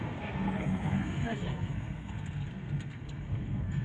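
Road and engine noise inside a moving car's cabin: a steady low rumble, with faint voices under it.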